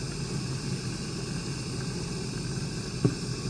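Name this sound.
beer can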